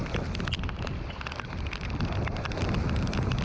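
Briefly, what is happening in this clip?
Heavy wind noise on a kayak-mounted camera's microphone in a rain squall, with a constant spatter of rain and spray and water rushing and splashing along the kayak's hull.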